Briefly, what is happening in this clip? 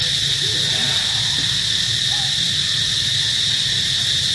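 Steady, high-pitched insect chorus, with a low steady hum underneath.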